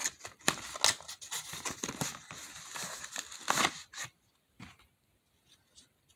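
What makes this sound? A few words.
packaging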